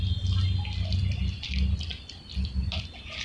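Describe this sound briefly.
Wet squelching and short smacking clicks of curd rice being squeezed and mixed by hand on a steel plate and eaten.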